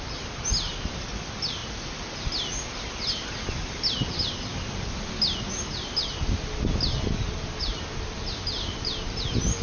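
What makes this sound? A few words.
animal call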